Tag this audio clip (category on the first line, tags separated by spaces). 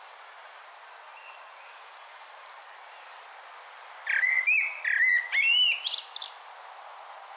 Soundscapes > Nature
urban-garden birdsong blackbird bird birds spring field-recording nature